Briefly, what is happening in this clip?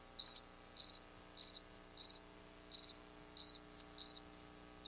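Cricket chirping, the comic 'crickets' effect for an awkward silence.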